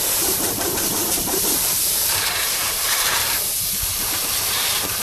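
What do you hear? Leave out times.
Compressed-air blow gun hissing as it blasts dust out of a mini excavator's radiator cores.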